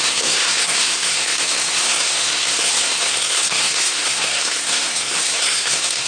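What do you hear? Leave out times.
Chive cakes shallow-frying in oil in a nonstick pan: a steady sizzle with small crackles.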